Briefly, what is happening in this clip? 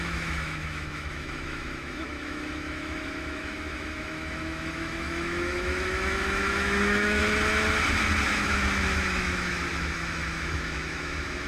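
Sport motorcycle engine heard on board while riding, with loud wind noise on the microphone.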